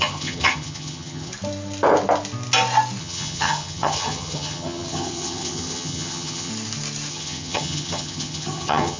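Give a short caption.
Strips of Parma ham sizzling as they fry in a frying pan, being crisped, with scattered scrapes and taps of stirring.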